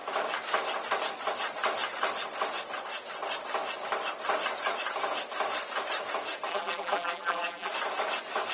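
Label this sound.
hand tool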